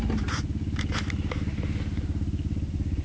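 Pickup truck engine idling steadily, a low pulsing rumble heard close up from the vehicle, with a few light clicks and rattles.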